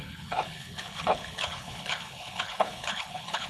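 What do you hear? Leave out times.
Scattered light metallic clicks and taps as a stripped Honda Mega Pro motorcycle engine is handled, over a steady low hum.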